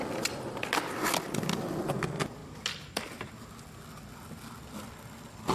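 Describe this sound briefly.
Skateboard wheels rolling on concrete, with sharp clacks from the board hitting the ground.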